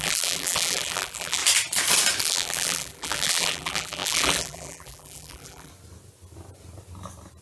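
A cat being given a treat from a pouch: rapid, irregular clicking and rustling for about five seconds, then only faint scattered ticks.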